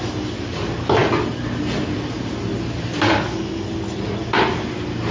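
Three sharp knocks, the middle one the loudest, as ceiling-fan parts are handled: the downrod and its canopy bracket knock against each other while the wire is fed through. A steady low hum runs underneath.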